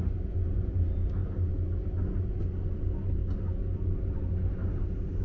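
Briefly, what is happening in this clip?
Tokyo Monorail train running, heard from inside the car.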